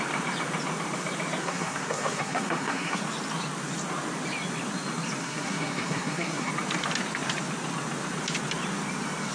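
Steady outdoor background hiss with scattered faint light clicks and taps from bamboo canes being handled and pushed into soil, a few sharper ones near the end.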